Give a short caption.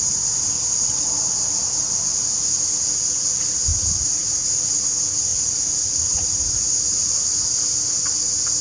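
Steady, shrill insect chorus, a continuous high-pitched trill that does not let up, over a faint steady low hum.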